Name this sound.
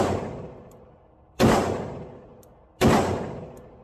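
pistol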